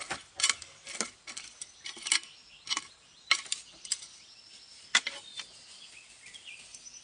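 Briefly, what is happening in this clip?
A hoe chopping and scraping into dry garden soil, with many quick, irregular strikes.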